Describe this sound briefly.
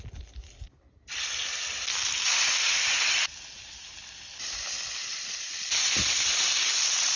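Butter and steaks sizzling in a cast iron skillet over a rocket log stove. The sizzle comes in several stretches, louder and quieter, breaking off briefly a few times, with a few clicks in between.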